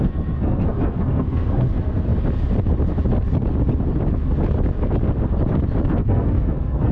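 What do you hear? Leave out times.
Strong wind buffeting the microphone, a loud, continuous low rumble with no breaks.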